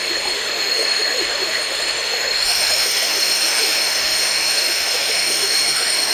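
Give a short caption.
Steady rush of a nearby forest stream, with insects keeping up thin, high, unbroken tones over it.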